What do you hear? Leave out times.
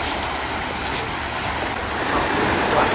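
Seaside ambience: a steady rush of surf and wind.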